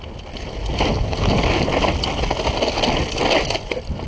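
Mountain bike rolling fast down a rocky dirt trail: tyres crunching and clattering over loose stones, with the bike rattling. The noise grows louder about a second in.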